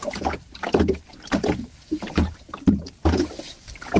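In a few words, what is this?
boat hull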